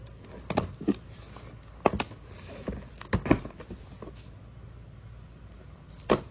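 Irregular clicks and knocks of objects being handled and set down, the sharpest near the end, over a low steady hum.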